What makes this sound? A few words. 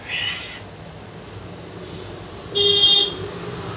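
head massage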